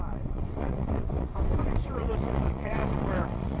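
Strong wind buffeting the microphone in a steady low rumble, with a man's voice partly buried under it.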